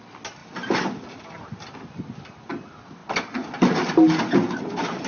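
Scattered knocks, then wooden ramp boards knocking and creaking under a riding lawn mower as it is pushed up them, starting a little past halfway.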